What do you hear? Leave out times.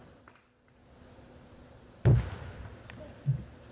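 A table tennis rally: a string of sharp knocks from the ball on rackets and table and players' feet thumping on the floor.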